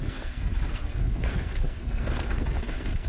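Wind buffeting the rider's microphone as a mountain bike runs fast down a dirt trail, with scattered clicks and knocks from the bike and its tyres over the rough ground.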